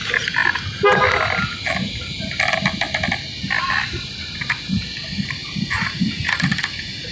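Handling of a WLtoys 12428 RC truck: a sharp knock about half a second in, then faint irregular plastic clicks and rattles as its wheels are turned by hand to check the rear differential, which has stripped.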